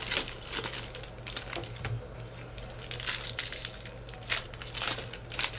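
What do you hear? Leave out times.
Upper Deck hockey card pack wrappers crinkling and tearing as they are torn open by hand: irregular rustling and sharp crackles.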